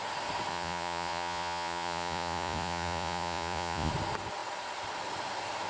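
A steady mechanical hum with a constant whine, starting abruptly a moment in and holding at an even level.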